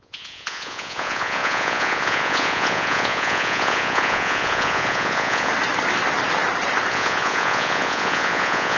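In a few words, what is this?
applause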